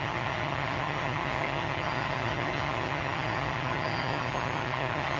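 Kyoto Tango Railway KTR8000 diesel railcar standing and idling, a steady low engine sound with a constant hum over it.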